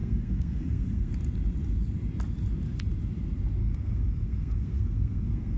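Airliner cabin noise heard at a window seat during the landing approach: a loud, steady low rumble of engines and airflow, with a couple of faint clicks about two and a half seconds in.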